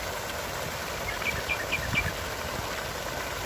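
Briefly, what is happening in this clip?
Fountain jets splashing steadily into a stone basin.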